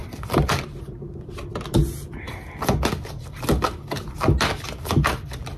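Tarot cards being shuffled by hand: an irregular run of light clicks and snaps as the cards slide and strike against each other.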